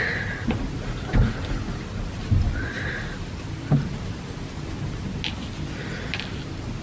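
Handling noise from a stuffed felt figure as a wooden dowel is worked through its stuffed arms: fabric rustling, a few soft thumps in the first half, then brief light ticks.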